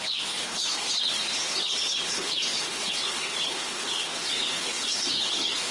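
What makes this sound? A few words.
bumblebee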